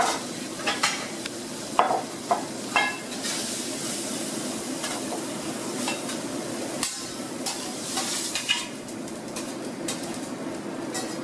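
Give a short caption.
Egg-white omelette sizzling on a steel flat-top griddle while metal spatulas scrape and tap the griddle surface.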